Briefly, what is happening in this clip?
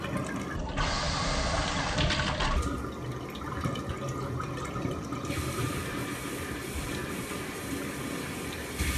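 Water running from a bidet tap into the ceramic bowl while a Bengal cat paws and splashes in it. The rush of water grows louder in several stretches.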